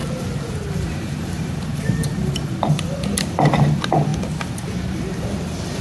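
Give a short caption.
Light metallic clicks and taps from a hex key working the interlock mechanism of a Monarch 10EE lathe apron.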